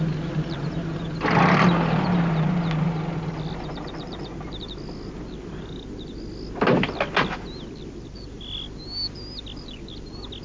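Small post van's engine running low as it pulls up, with a swell of noise about one and a half seconds in before it dies away. Birds chirp faintly, and about six and a half seconds in two sharp clicks come as the van door is opened.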